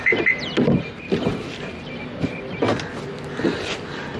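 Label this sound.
car door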